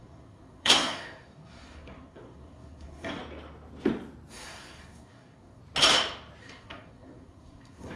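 Loaded barbell with bumper plates during repeated snatch high pulls: two loud, sharp clanks about five seconds apart, with softer knocks between.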